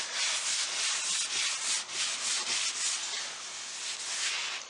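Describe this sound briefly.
A rag soaked in chemical stripper is rubbed back and forth over a cherry wood table top, wiping up softened lacquer.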